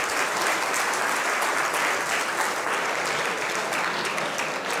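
Audience applauding: many people clapping steadily, easing off a little near the end.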